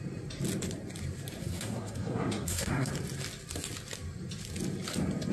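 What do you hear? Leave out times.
Rustling, rubbing and crinkling of tissue paper and cloth handled by hands, with scattered small clicks, over a low background hum.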